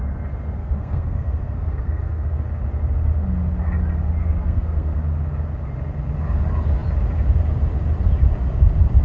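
Low, steady outdoor background rumble, with a faint hum that dips slightly in pitch about three and a half seconds in and fades, and a few faint short chirps.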